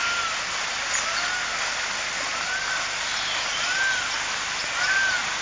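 A bird calling over and over, a short call that rises and falls in pitch, about once a second, over a steady rushing noise.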